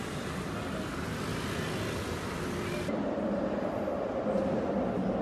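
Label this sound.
traffic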